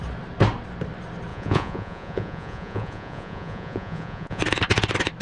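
Clicks and knocks of metal parts as a window air conditioner's fan motor is handled and fitted back together, with a few single knocks early on and a rapid rattling run of clicks near the end.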